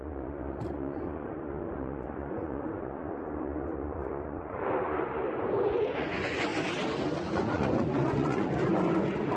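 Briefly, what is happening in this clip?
Military jet flying low overhead.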